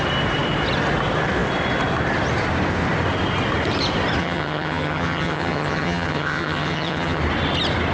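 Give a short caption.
Birds calling now and then, short separate calls scattered through, over a steady low outdoor rumble.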